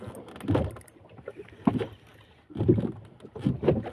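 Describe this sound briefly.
Water slapping and knocking irregularly against a small boat's hull, with rod and spinning-reel handling and cranking while a big tuna is fought on the line.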